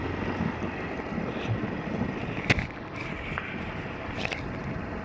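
Steady rushing wind and road noise from a Honda motorcycle under way, picked up by a phone microphone on the rider. A few sharp clicks cut through it, the loudest about two and a half seconds in.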